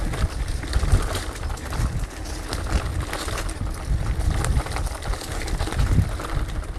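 Mountain bike descending a rocky dirt trail, heard from an on-board camera: uneven low rumble of the tyres and wind on the microphone, with scattered clicks and rattles as the bike bounces over stones.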